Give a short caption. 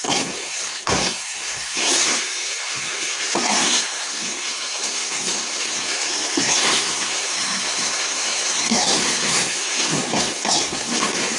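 A steel spoon stirring and scraping a thick tamarind masala that is frying and sizzling in oil in a pan, cooking down until the oil separates. The scraping strokes come one after another.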